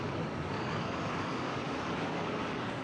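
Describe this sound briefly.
Vintage tram running along its track: a steady rumble of the car rolling on the rails.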